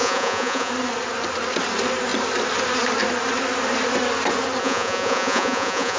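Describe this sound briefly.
Honeybees buzzing steadily over an open hive box, with a few faint clicks.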